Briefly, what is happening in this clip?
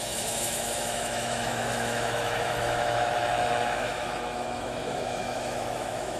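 Turbine-powered radio-controlled scale Agusta A109 helicopter in flight.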